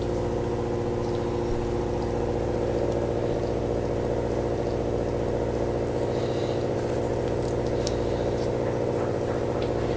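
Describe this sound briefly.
A machine running with a steady, unchanging hum. Faint light ticks and scrapes come and go over it, in step with a wooden stick spreading and scraping epoxy putty.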